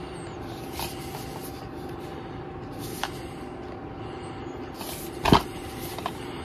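A plastic DVD case being handled and turned over: a few light clicks and taps, with one louder knock about five seconds in, over a steady faint hum.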